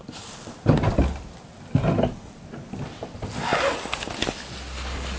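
Two short knocks or creaks of old wood, about a second apart, then a rustle and a steady low rumble near the end.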